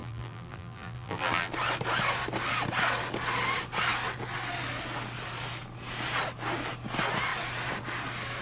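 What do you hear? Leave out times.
A cloth towel rubbing back and forth over a car tire's rubber sidewall, scrubbing it clean with isopropyl alcohol.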